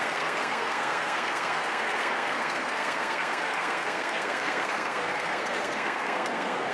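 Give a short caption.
A large congregation applauding steadily with dense clapping.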